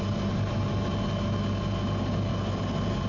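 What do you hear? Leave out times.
Bell 429 GlobalRanger twin-engine helicopter in flight, a steady drone with a high whine above it.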